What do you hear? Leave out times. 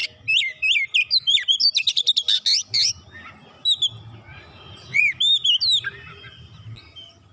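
Oriental magpie-robin singing: loud, varied phrases of quick whistled notes and fast rattling trills, delivered in bursts with brief pauses between them.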